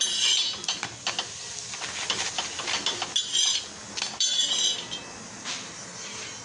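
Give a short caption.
Slotted metal spatula scraping and tapping on a flat iron griddle (tawa) while turning a roti.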